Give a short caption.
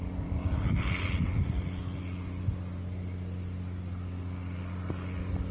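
Diesel engines generating electricity, running with a steady low hum.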